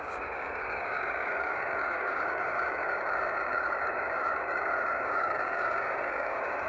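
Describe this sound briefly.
Shortwave-style receiver audio from a 47 GHz microwave station: a steady hiss through a narrow voice-band filter, with the rain-scattered signal from the distant station heard as a rough, rushing tone rather than a clean note.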